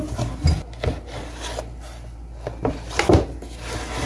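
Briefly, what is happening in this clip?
Kitchen knife slicing through soft rolled cinnamon-roll dough and knocking against the plate beneath.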